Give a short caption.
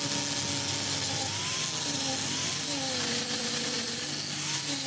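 Handheld angle grinder with an abrasive disc grinding the square end of a repaired steel shaft clamped in a bench vise.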